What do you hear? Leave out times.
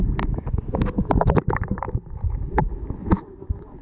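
Sea water around shoreline rocks heard through a submerged action-camera housing.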